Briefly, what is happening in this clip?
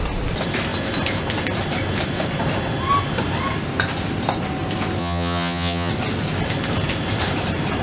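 Steady barn background noise with scattered sharp clicks and knocks from Holstein cows' hooves on the concrete alley of a freestall barn.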